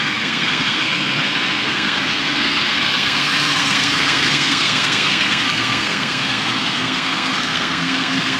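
Model freight train running past on a model railway: steady whirr of the locomotive's electric motor with a low hum and the rattle of the wagons' wheels on the track, growing louder as it passes close and easing off a little after the middle.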